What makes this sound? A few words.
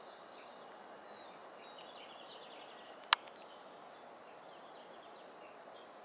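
ambience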